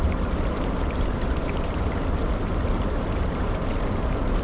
Mariánské Radčice, Tschechien - artificial pond, water inflow
near Mariánské Radčice, ever changing landscape, water inflow into a little artificial pond, night ambience near brown coal mine (Sony PCM D50, Primo EM172)
Mariánské Radčice, Czechia, September 2017